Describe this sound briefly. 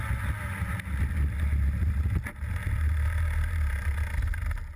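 Rotax two-stroke kart engine heard from onboard, revving up and falling back repeatedly as the kart laps.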